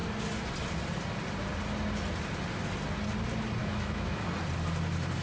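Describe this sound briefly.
Volvo 8900LE city bus (B7RLE chassis, six-cylinder diesel, Voith automatic gearbox) heard from inside the passenger cabin while under way.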